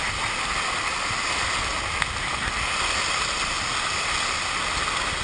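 Steady hiss of skis sliding over groomed snow while skiing downhill.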